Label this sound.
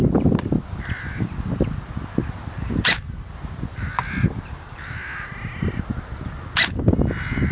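airsoft rifle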